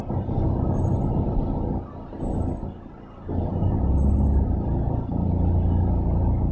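Gusting wind buffeting the microphone: a low rumble that swells and drops away in stretches. A faint, short, high double chirp recurs every second or two.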